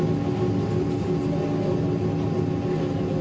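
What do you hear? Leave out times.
Steady airliner cabin noise as the jet taxis after landing: the engines and cabin air system drone with a few steady hums.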